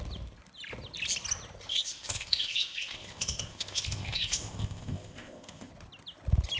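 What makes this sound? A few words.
budgerigar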